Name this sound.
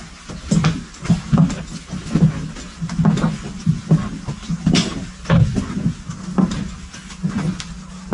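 footsteps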